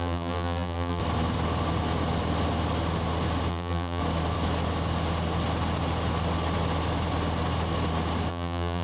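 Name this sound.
light aircraft engine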